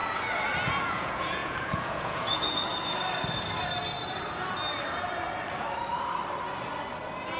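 Indoor soccer in a large echoing hall: players and spectators calling out, a few dull thuds of the ball being kicked, and a referee's whistle blown steadily for about a second and a half around two seconds in, with a short second blast a couple of seconds later.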